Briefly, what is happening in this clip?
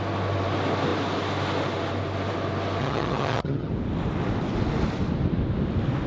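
Wind and rushing sea aboard a catamaran under way, with a steady low engine drone underneath.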